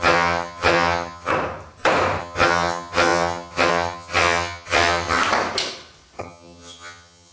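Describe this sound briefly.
Batoning a Fox Trakker kukri-style knife (6 mm thick N690Co steel blade) through a log: a wooden baton strikes the blade's spine to drive it down through the wood. After a few light taps.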